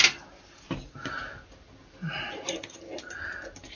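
Plastic sewing clips clattering in a metal tin as a hand rummages through them, then quieter clicks and rustles as the clips are handled and fastened onto a stiff sinamay strip.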